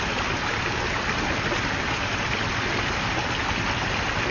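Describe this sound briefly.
Heavy mountain stream flowing: a steady, dense rush of water with no pauses or changes.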